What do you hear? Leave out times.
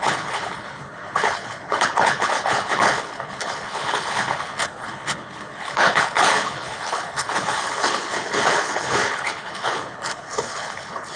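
Paper packaging crinkling and rustling as it is handled and unwrapped, in irregular crackles with several sharper crunches.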